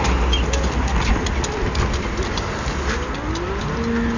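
Belkommunmash BKM 321 trolleybus starting to move off, its electric traction drive giving a whine that rises in pitch about three seconds in and then holds steady, over a low rumble of street noise.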